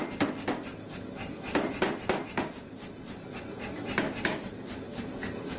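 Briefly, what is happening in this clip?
Say-Mak air power hammer running.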